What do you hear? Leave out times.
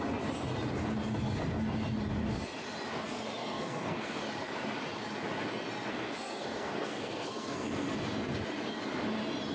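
Double-stack intermodal container train's well cars rolling past at speed.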